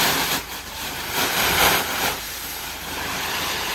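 Corn grain poured out of sacks onto a heap of barley: a rushing hiss that surges twice in the first two seconds, then runs on more evenly and softer.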